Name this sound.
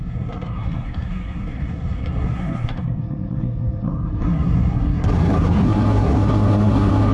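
motorboat engine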